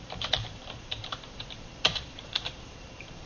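Typing on a computer keyboard: irregular keystroke clicks, one louder about one and a half seconds in, over a low steady hum.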